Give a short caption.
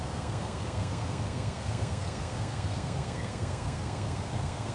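Open-air ambience.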